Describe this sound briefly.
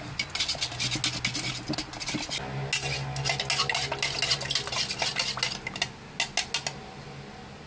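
Metal spoon stirring liquid in a measuring jug, making rapid clinking and scraping against the jug's sides.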